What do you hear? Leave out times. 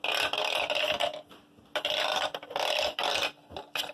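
A small marble rolling and rattling over the studs and against the brick walls of a Lego marble maze as it is tilted, in several runs of rapid clicking with short pauses between. A voice makes a couple of short grunting sounds.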